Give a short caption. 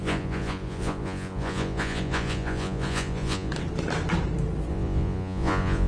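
A deck of tarot cards being shuffled by hand: a steady run of light card clicks and slaps.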